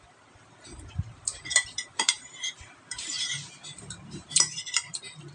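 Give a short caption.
Eating sounds: chewing and lip smacks from a mouthful of food, with a metal spoon clinking and scraping against a ceramic bowl.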